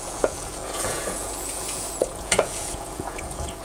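Wooden spoon stirring saffron risotto rice in a stainless steel saucepan, with a steady sizzle as the freshly ladled hot seafood stock cooks into the rice. Several sharp knocks of the spoon against the pan, a few near the start and a cluster after two seconds.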